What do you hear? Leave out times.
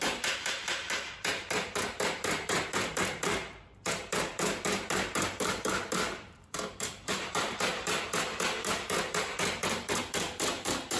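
Hammer blows on a strip of sheet steel clamped in a bench vise, bending it over the jaws.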